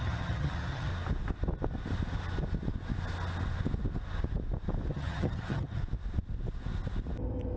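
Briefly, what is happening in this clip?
A fishing boat's engine running with a steady low drone, under wind and sea noise and scattered knocks and clatter.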